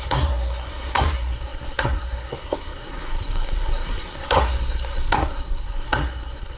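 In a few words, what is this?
wood striking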